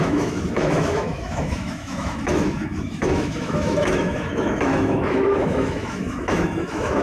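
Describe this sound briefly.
Loaded freight wagons rolling past close by behind a WAG12B electric locomotive: a steady rumble of wheels on rail, with repeated sharp knocks and clanks at uneven spacing as the wheels cross rail joints.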